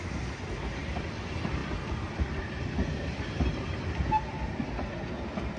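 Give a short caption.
Vintage three-car ATM interurban tram set pulling out and running past at close range. Its wheels clatter over the rail joints and points above a steady rumble as it moves away.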